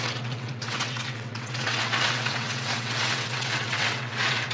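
Small brass nails poured from a plastic baggie onto a wooden workbench and raked about by hand: a continuous light metallic jingling clatter, busiest in the second half.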